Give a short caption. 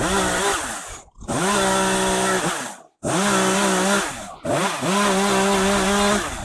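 Two-stroke chainsaw revved in repeated bursts while cutting up a fallen tree limb.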